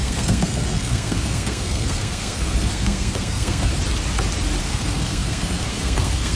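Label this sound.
rain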